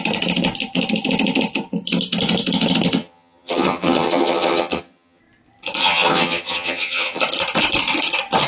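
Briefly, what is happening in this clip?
Typing on a split ortholinear mechanical keyboard with Kailh × NovelKeys Box Thick Click switches.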